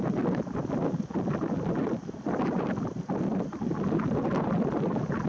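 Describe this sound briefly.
Wind buffeting the camera's microphone: a loud, steady rush with a few brief lulls.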